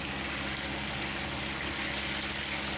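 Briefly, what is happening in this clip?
Chicken pieces and sliced tomatoes sizzling steadily in hot oil in a wok, stirred with a wooden spatula, with a few light scrapes and taps of the spatula against the pan.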